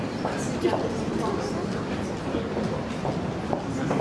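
A luggage trolley carrying a plastic dog transport crate rolling over a tiled floor, with a steady clatter and many small knocks from the wheels and the rattling crate. People are talking in the background.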